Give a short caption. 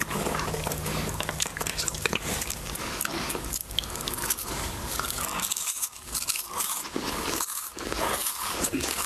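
Harvest Snaps green pea snack crisps being bitten and chewed right at the microphone: dense, crackly crunching that goes on throughout.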